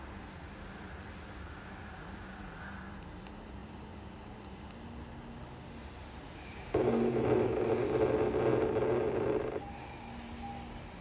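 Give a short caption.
Vibrator motor buzzing at a low setting.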